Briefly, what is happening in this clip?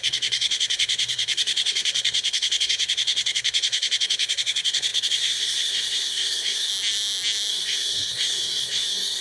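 Cicada singing in the treetops: a loud, continuous high buzz.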